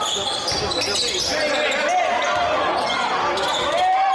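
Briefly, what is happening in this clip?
Live basketball play on a wooden gym floor: the ball bouncing as it is dribbled, with players and spectators calling out in the hall.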